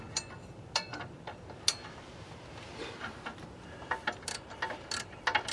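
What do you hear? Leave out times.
Ratcheting wrench clicking in quick runs as the flange bolts on an exhaust mid pipe are tightened, with short pauses between runs.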